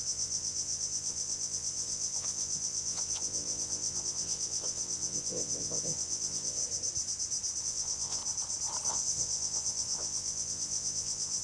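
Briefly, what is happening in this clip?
A steady, unbroken chorus of insects: a high continuous whine at two pitches.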